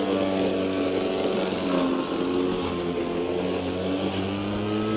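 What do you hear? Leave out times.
Kobalt 80V cordless electric lawn mower running and cutting grass: a steady motor-and-blade hum with a whirring whine over the rush of cut grass, its pitch dipping briefly and recovering a few times.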